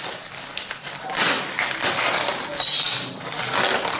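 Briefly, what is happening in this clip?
Paper wrapping and packing tape being ripped and crumpled off a wire-mesh bird cage: a run of irregular crackling tears.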